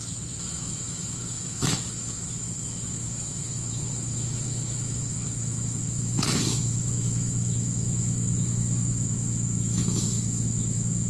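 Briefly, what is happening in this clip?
Two roosters fighting.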